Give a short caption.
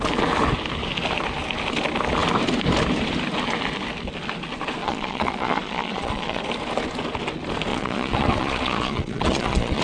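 Mountain bike rolling fast down a dirt singletrack: knobby tyres on dirt and loose stones and the bike rattling over bumps, with wind buffeting the action camera's microphone as low, uneven rumbles.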